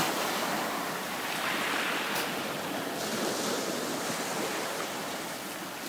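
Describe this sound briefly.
Small waves breaking and washing up a shingle beach.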